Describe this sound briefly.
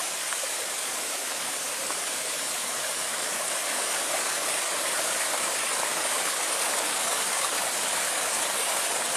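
Water rushing between boulders in a rocky stream, a steady rush that slowly grows louder.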